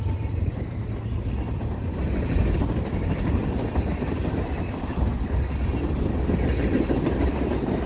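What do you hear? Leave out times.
Fast BNSF freight train's tank cars and covered hopper cars rolling past close by.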